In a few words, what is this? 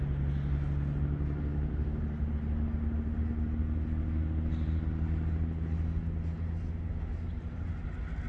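truck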